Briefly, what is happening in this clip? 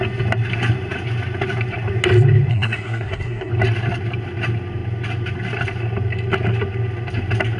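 A fishing boat's engine running with a steady low hum, under the frequent clicking and clattering of snow crab shells as the catch is handled and sorted on deck.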